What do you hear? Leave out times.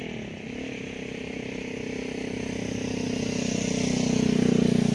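Vehicle engines passing close by.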